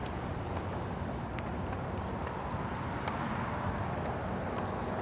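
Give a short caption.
Steady rolling noise of a bicycle ride: tyres on a paved path, with scattered light clicks and rattles from the bike.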